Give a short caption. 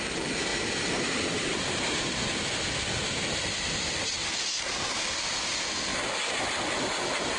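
High-velocity pet blaster dryer running steadily with a loud rush of air.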